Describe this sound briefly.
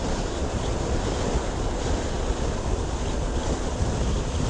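Steady, heavy wind buffeting on an action-camera microphone on a motorcycle cruising at freeway speed, with the Honda CBR650F's inline-four engine and the tyres running underneath.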